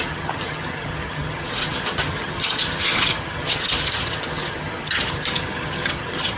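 A metal spoon spreading tomato paste over a rolled-out pizza base on baking paper: quiet, irregular scrapes and light clicks.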